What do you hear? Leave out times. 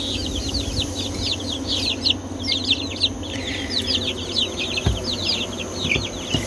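A brood of young chicks peeping continuously, many short, high, falling cheeps overlapping, with a faint steady high tone underneath.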